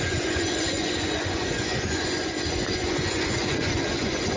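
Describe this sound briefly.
Railway station ambience: a steady rumble from trains at the platform with a constant hum, the level swelling and easing slightly.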